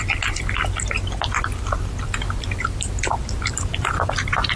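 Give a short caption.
Two cats eating raw minced meat from a wooden board, close-miked.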